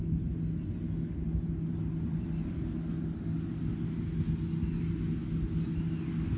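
Rice combine harvesters' diesel engines running with a steady low drone. Twice in the second half, a short, high call rises and falls in pitch from an animal.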